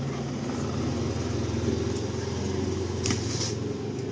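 A motor running with a steady low hum, with a couple of short sharp clicks about three seconds in.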